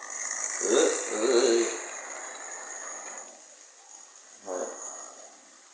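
Model train locomotive's small electric motor whirring and its wheels running on the track as it pulls away with three coaches, loudest about a second or two in, then fading as it moves off.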